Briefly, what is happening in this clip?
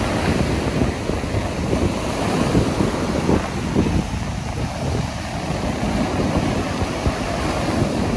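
Ocean surf breaking and washing up a sandy beach.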